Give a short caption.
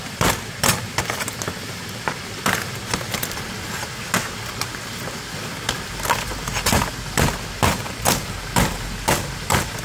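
Hammer blows driving nails into wood or bamboo.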